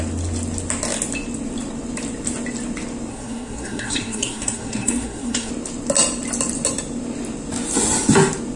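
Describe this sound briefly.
Spatula scraping and pressing passion fruit pulp through a metal mesh sieve, with light ticks and scrapes of metal and glass and drips of juice.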